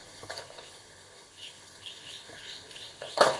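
Light clicks and taps of hand tools being handled against a hard plastic tool-case tray, with one sharp plastic knock about three seconds in as a tool is set down into the tray.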